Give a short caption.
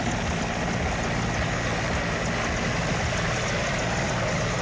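Mi-17 helicopter's twin TV3-117MT turbine engines and five-blade main rotor running loud and steady as it flies low and close, with a steady high turbine whine over the rotor's rumble.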